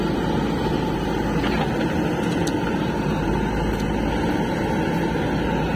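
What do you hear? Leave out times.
Heavy diesel engines running steadily: a JCB 3DX backhoe loader working as it digs mud, right beside a Sonalika DI-50 tractor.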